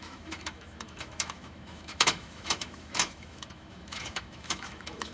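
Clicks and knocks of metal and plastic parts being handled and fitted inside an open Dell desktop computer case, with three louder knocks between about two and three seconds in. A steady low hum runs underneath.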